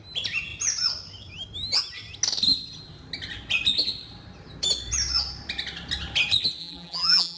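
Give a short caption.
Oriental magpie-robin singing: a varied string of clear whistled phrases and chirps, with brief pauses between phrases.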